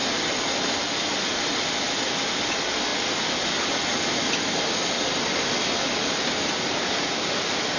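Jet aircraft turbine running steadily: an even rushing noise topped by a high, thin whine.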